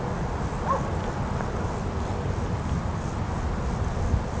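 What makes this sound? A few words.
insects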